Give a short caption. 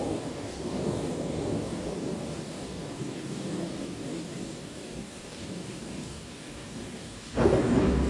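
Steady rain with rumbling thunder that swells and fades.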